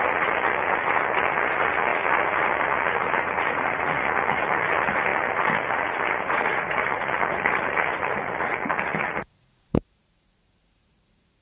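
Audience applauding, a dense steady clatter that cuts off abruptly about nine seconds in. A single short click follows about half a second later, then only a faint low hum.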